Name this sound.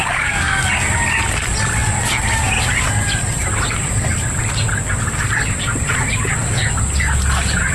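duckling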